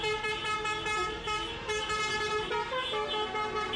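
Light-decorated tractors driving past in a slow procession, engines running as a steady rumble. Over them, loud held tones step up and down in pitch one after another, like a tune on horns.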